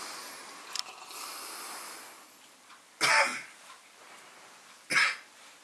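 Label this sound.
cough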